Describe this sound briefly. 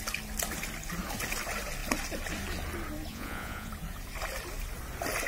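Water in a shallow inflatable paddling pool sloshing and dribbling softly as a person steps in and sits down in it.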